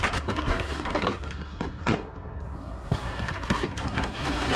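Cardboard boxes and board-game boxes being rummaged through and shifted inside a cardboard carton: rustling and scraping with scattered knocks, a sharp thunk about two seconds in and a louder scrape near the end. A steady low hum runs underneath.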